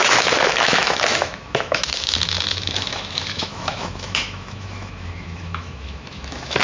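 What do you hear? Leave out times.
Plastic bag of cat treats crinkling and rustling in four bursts.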